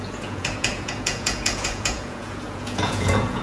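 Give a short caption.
Metal kitchen tongs clicking and tapping against a wire skimmer and a frying pan while fried pieces are lifted out of the oil: a quick run of sharp clicks.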